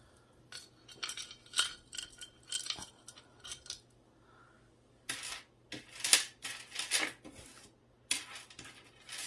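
Costume jewelry being handled: metal chain and beads clinking and rustling on and off, loudest a little past halfway.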